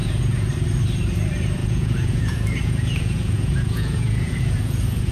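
Outdoor ambience: a steady low rumble with short high chirps scattered through it, over a thin, steady high-pitched whine.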